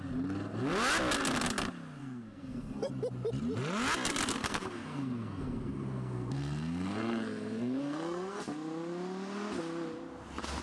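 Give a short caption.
Audi R8 V10 Plus's 5.2-litre V10 through an aftermarket Quicksilver exhaust, just started and settling to idle.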